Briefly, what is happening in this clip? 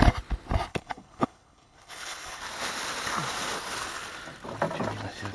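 Rustling and handling noises in a wooden rowboat as fishing gear is moved about.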